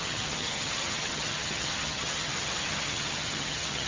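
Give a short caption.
Steady rushing of a small waterfall spilling over rock ledges, mixed with rain.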